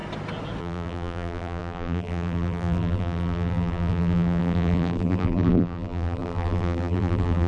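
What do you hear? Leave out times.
Road and engine noise heard from inside a car's cabin as it drives through city streets.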